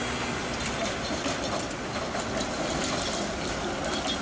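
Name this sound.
tram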